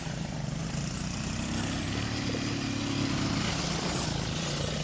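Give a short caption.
Small quad (ATV) engine running and revving as it is ridden over dirt, its pitch shifting up and down with the throttle.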